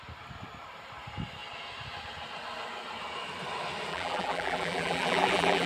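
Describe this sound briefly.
SM42 diesel-electric shunting locomotive running light past.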